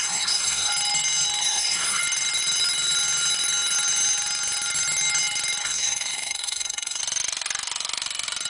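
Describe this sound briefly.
Emdeko model 115-A spring-wound heat detector bell ringing continuously: its clapper strikes the 6½-inch metal gong, giving a loud, steady, high metallic ring with many overtones.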